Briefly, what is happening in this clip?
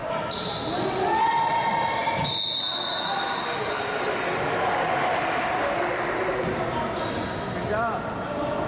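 Indoor volleyball game in a large gym: players' voices calling and chattering, with thuds of the ball being hit and bounced, echoing off the hall.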